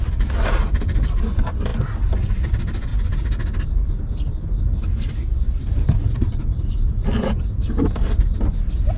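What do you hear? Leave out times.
Nursing mother dog panting steadily.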